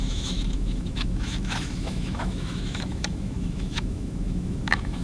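A hardcover picture book's page being turned and smoothed flat by hand: soft paper rustles and a few light clicks over a steady low hum.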